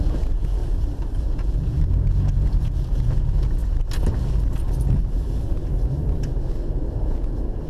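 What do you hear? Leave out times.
Vehicle engine and driving noise heard from inside the cabin: a steady low rumble with the engine note rising and falling as the car speeds up and slows, and a couple of sharp clicks late on.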